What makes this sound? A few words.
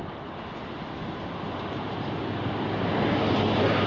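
jet engine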